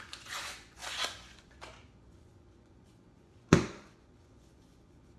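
Pillsbury crescent roll can being opened: the paper wrapper is peeled off with a rustle, then, nearly three and a half seconds in, the pressurised cardboard tube bursts open at its seam with one sharp, loud pop.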